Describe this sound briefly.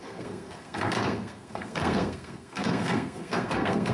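A group of children stamping their feet in unison on a wooden stage floor.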